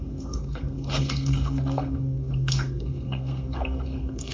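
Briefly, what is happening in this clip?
Close-up wet chewing and biting of a sauced chicken wing dipped in creamy dressing, with many short smacking mouth clicks.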